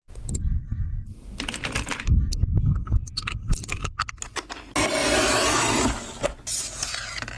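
Small hard candies clicking and rattling in a metal tin, with a few heavier knocks. From about four and a half seconds in, a paper trimmer's cutting head is slid along its rail over paper, making a steady scraping rub.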